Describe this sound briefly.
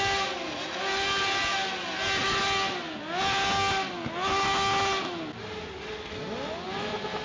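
Sport motorcycles with inline-four engines revved on the stand. First comes a run of about five sharp blips, each snapping up to the same high pitch and falling back.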